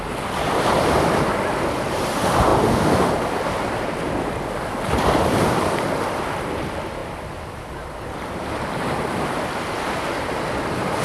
中澳沙灘, Hsiao Liouciou Island - The sound of waves
Small beach, The sound of waves and tides, Yacht whistle sound
Zoom H2n MS +XY
1 November 2014, 16:45